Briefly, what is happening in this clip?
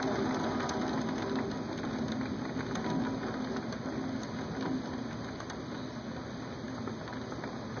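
Steady rain falling in a thunderstorm.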